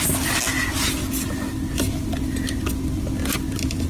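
Steady low hum of a car idling, heard from inside the cabin, with a few faint clicks.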